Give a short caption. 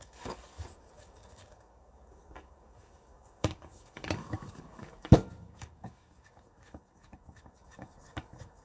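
Handling noise from taking apart an orbital sander's backing pad: a screwdriver working the pad screws and small parts set down on a wooden workbench. It makes scattered light clicks and knocks.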